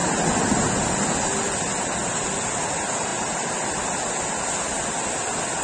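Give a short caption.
Steady hiss of heavy rain in a thunderstorm.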